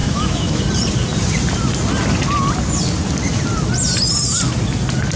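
Long-tailed macaques calling: short wavering chirps come and go, and a loud shrill scream rises about four seconds in and lasts about half a second.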